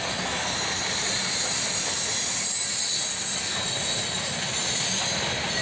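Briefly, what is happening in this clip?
A CSX ES44AH diesel-electric locomotive passes close.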